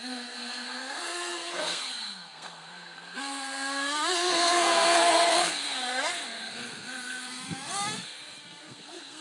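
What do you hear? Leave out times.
Kyosho Inferno MP7.5 nitro RC buggy's small glow engine running and revving up and down as it laps, its pitch rising and falling with the throttle.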